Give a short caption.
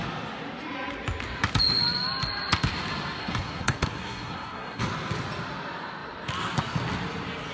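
Indoor volleyball rally on a gym court: players calling out and talking, and sharp slaps and thuds of the ball being hit and landing, repeated throughout. Short high squeaks, about four of them, likely sneakers skidding on the floor.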